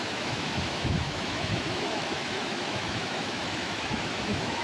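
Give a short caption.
A wide curtain of many small waterfalls pouring down a cliff face into a pool, making a steady, unbroken rush of falling and splashing water.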